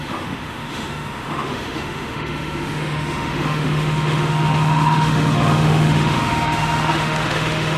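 A motor engine running past, a low steady hum that swells to its loudest about six seconds in and then fades. A few sharp thumps near the end.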